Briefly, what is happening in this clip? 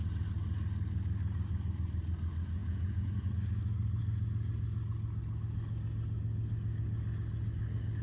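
Freight train rolling slowly past.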